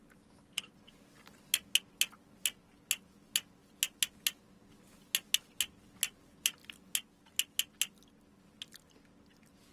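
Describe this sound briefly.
A person chewing a mouthful of bungeoppang (fish-shaped pastry) close to the microphone.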